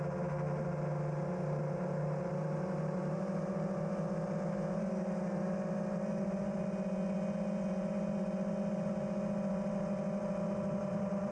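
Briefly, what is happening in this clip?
Electric motors and propellers of an FPV racing quadcopter running in flight.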